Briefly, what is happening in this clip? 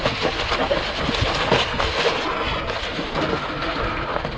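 Bikonit MD750 mid-drive electric bike riding over rough, grassy ground: a continuous rumble and rattle as the bike jolts over the bumps, with irregular knocks.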